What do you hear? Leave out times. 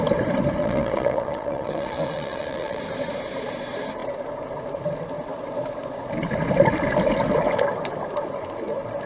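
Underwater sound of a scuba diver's regulator breathing, heard through an underwater camera.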